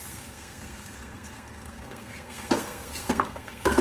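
Steel ladle stirring thick tamarind gojju in a metal pressure-cooker pot, with three loud scraping knocks against the pot in the last second and a half. Before that there is a faint steady sizzle of the paste simmering on a low flame.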